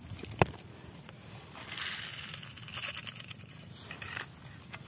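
Granular fertilizer poured from a plastic container into a hole in the soil: a hiss and patter of granules about two seconds in, followed by scattered small ticks and crackles. A single sharp tap comes just before it, near the start.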